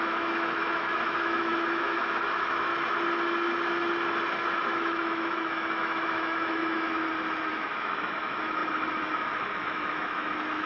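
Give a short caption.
Electric stand mixer running at a steady speed, its motor giving a steady whine while the twin beaters churn the egg batter for brioche dough.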